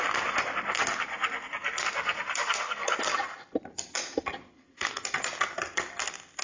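Popcorn kernels popping in a foil stovetop popcorn pan over a gas burner: irregular sharp pops, several a second, dropping to a near-quiet lull for about a second near the middle.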